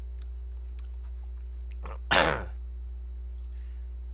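A man's short, throaty vocal sound with a falling pitch about two seconds in, over a steady low electrical hum.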